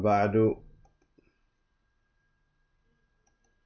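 A man's voice gives a short held sound without clear words, under a second long. After it comes quiet with a few faint clicks, a cluster about a second in and two more past three seconds.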